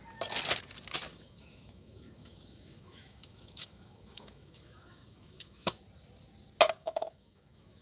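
Aerosol carburetor and choke cleaner sprayed in two short hissing bursts about half a second and a second in, followed by scattered light clicks and knocks of handling the can and parts.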